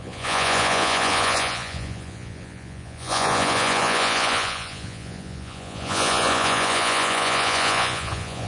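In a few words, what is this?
sea waves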